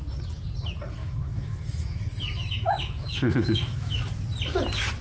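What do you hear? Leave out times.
Chickens clucking.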